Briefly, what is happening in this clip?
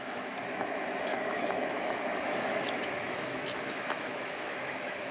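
Steady drone of a Bombardier Dash 8 Q400's twin turboprop engines as the airliner taxis, with a few short faint clicks.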